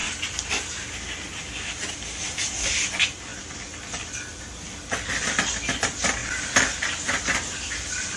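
Cat pawing and batting a coil-spring toy on the floor of a cardboard box: scattered light taps and claw scratches on the cardboard, coming in bunches, with the sharpest taps near the end.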